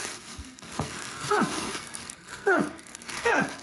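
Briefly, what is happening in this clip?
Tissue paper and a plastic bag rustling as a gift box is unpacked.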